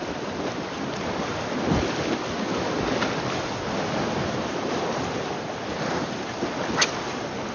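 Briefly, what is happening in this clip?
Choppy sea waves washing against the shore with wind buffeting the microphone, a steady rushing noise.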